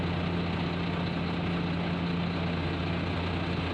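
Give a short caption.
Heavy diesel engines of a Komatsu PC210 excavator and an Eicher tipper truck running steadily at constant speed, with a deep, even hum.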